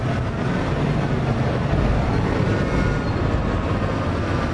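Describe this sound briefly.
Pickup truck engine running, loud and steady.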